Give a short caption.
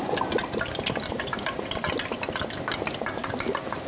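Rose water being poured from a bottle into a small plastic tub: a faint trickle with many small drips and ticks.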